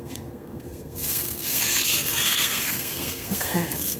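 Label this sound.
plastic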